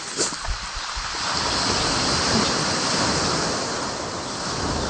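Surf washing on the shore, a steady rush that swells up about a second in and holds, with a faint click near the start.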